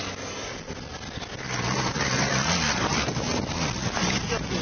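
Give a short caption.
Rally-raid van's engine running hard under load as it races over a dirt track, the pitch climbing as it accelerates.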